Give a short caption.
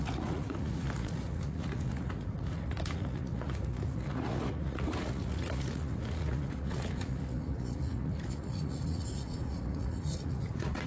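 Hands crushing and crumbling dyed-and-dried chalk blocks into powder: soft, scattered crunches and crackles over a steady low hum.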